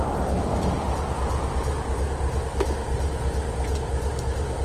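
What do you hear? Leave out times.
MLW S-13u end-cab diesel switcher working steadily as it shoves a cut of freight cars along an industrial spur, its engine a constant low rumble.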